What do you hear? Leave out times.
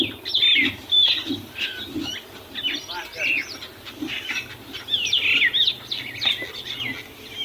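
Small birds chirping faintly and repeatedly, in many short calls.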